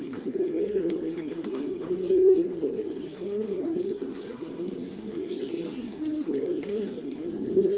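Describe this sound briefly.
Buchón Gaditano pouter pigeons cooing, several birds at once, their low rising-and-falling coos overlapping without a break. Faint higher chirps come in now and then.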